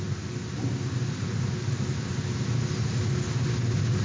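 Steady low hum of background room noise, with no speech.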